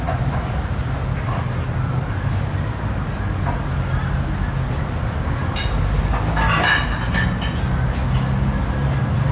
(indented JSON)
{
  "title": "Schonbrunn, kitchen under birdhouse, Vienna",
  "date": "2011-08-18 14:48:00",
  "description": "kitchen sounds under an exotic bird house",
  "latitude": "48.18",
  "longitude": "16.30",
  "altitude": "197",
  "timezone": "Europe/Vienna"
}